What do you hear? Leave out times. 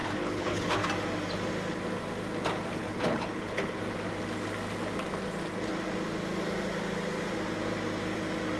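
The diesel engine of a CASE 770 EX backhoe loader running steadily while the backhoe digs.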